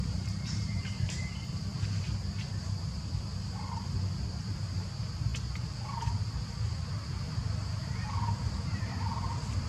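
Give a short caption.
Steady high-pitched insect drone over a low rumble.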